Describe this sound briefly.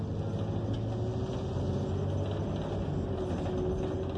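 Interior sound of a New Flyer XN40 transit bus under way: its Cummins Westport L9N natural-gas engine and drivetrain running steadily, the pitch rising and falling a few times as the bus speeds up and slows.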